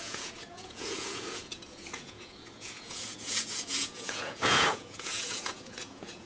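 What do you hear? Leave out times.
Hard plastic parts of an old radio cassette recorder's cabinet being handled and lifted off: rubbing, scraping and clicking.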